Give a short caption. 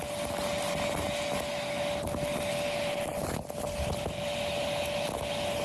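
Vacmaster vacuum running with a steady whine as its hose works over carpet.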